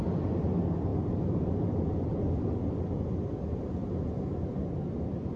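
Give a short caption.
Belanger tunnel car wash equipment running, heard from inside the car as a loud, steady rushing rumble.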